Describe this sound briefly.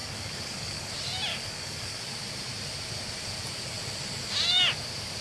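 An unseen animal calling over and over.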